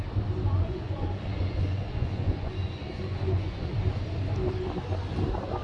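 Wind buffeting the phone's microphone, a steady low rumble with a faint hiss over it.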